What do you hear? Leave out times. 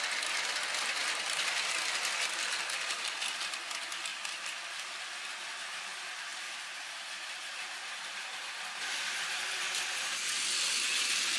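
Battery-powered Plarail toy trains running on plastic track: the small motor gearboxes whirring and the wheels rattling along the track.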